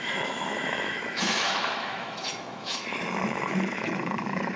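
A single rifle shot about one and a half seconds in, its report dying away over about a second, over a steady noisy background, with two short sharp clicks about a second later.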